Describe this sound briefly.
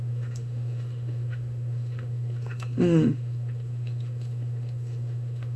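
A person chewing a soft-baked cookie with the mouth closed.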